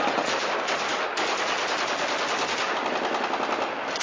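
Automatic rifle fire shot into the air: one long, rapid, unbroken burst of shots.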